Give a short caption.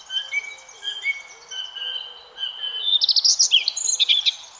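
Songbirds singing, with overlapping chirps, whistled phrases and rapid trills.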